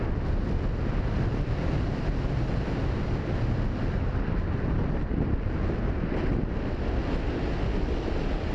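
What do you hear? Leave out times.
Steady, loud rush of wind buffeting the microphone of a camera on a Multiplex Easy Glider radio-controlled model sailplane in flight, as airflow over the airframe hits the mic.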